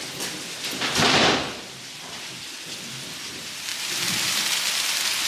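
Rain falling with a sharp crack of thunder about a second in. From about three and a half seconds in, the rain settles into a steadier, louder hiss.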